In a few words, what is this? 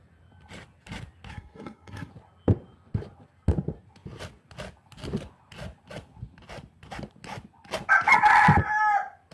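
vegetable peeler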